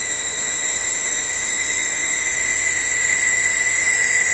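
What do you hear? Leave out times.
Tropical rainforest chorus of frogs and insects: a steady high trilling drone.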